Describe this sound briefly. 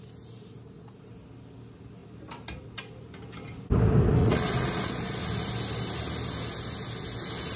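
Plasma cutter cutting through metal with a loud, steady hiss.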